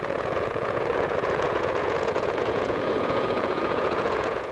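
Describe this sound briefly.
A sustained burst of very rapid automatic fire from an AH-1 Cobra gunship's turret gun.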